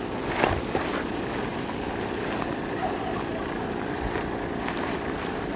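Steady drone of distant motor noise, with two light knocks about half a second in.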